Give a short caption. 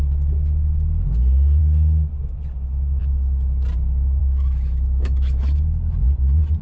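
1975 Plymouth Duster's slant-six engine running at low revs, heard from inside the cabin.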